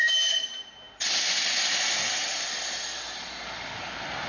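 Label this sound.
electric tram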